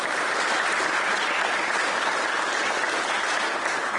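Audience applauding, a steady, dense clapping.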